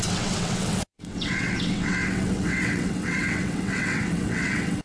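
Cutlets frying in hot oil in an iron wok: a short sizzle with a sharp click near the start. After a break, a bird calls six times at an even pace over a low steady hum.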